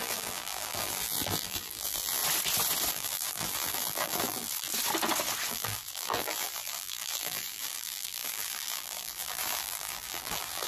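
Packaging of diecast toy cars rustling and crinkling as it is handled and unpacked from a shipping box, with scattered light clicks and taps.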